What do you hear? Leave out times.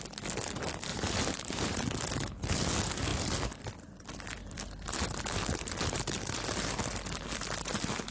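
Clear plastic bag being crinkled and squeezed by hand right at the microphone: an irregular run of crackling broken by a few brief pauses.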